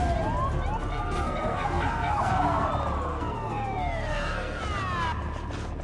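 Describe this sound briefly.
Several police car sirens wailing at once, their pitches sweeping up and down and overlapping, over a steady low rumble.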